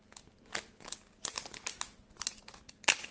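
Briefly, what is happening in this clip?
Small clear plastic packaging bag crinkling as fingers handle and pull it open.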